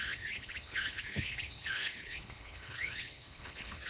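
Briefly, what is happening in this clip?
Insects buzzing outdoors in a steady, high-pitched chorus.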